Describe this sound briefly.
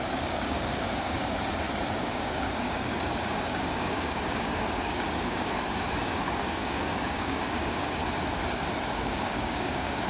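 Artificial park waterfalls pouring into pools: a steady rush of falling water.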